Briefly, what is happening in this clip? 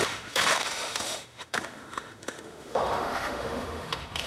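Skateboard wheels rolling over pavement in several separate runs.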